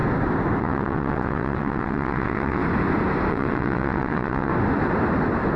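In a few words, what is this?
ocean surf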